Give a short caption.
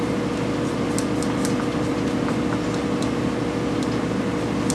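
Steady low hum of room noise with faint, scattered light ticks.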